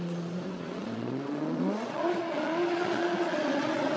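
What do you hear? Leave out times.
Nissan Skyline GT-R engine accelerating hard as the car approaches.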